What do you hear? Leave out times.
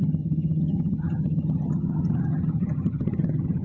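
Motorcycle engine running steadily at low revs as the bike rolls down a slope carrying a load of oil palm fruit bunches.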